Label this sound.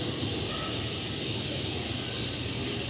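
tap water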